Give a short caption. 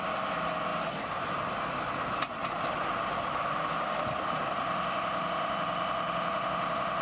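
1992 John Deere 770BH motor grader's diesel engine running steadily near idle, with a constant high whine above the engine note.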